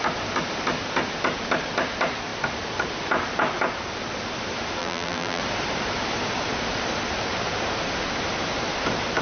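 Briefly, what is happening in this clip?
A hammer driving nails into the wooden roof boards of a plank gazebo.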